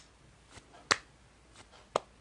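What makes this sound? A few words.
hand patting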